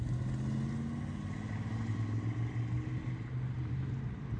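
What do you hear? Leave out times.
A string of cars accelerating away one after another, each engine revving up and dropping in pitch at every gear change.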